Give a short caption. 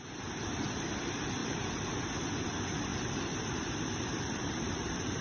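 Waterfall.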